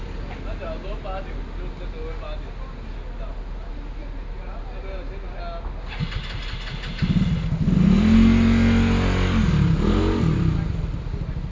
Zhongshan District, Taipei City - Construction site
Construction Sound, Traffic Sound, Binaural recordings, Zoom H4n+ Soundman OKM II